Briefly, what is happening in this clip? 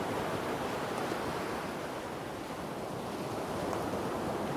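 Steady rushing of wind past a moving car, swelling and easing a little.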